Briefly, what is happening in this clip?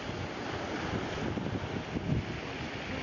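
Sea surf breaking and washing up a pebble shore in a continuous rush.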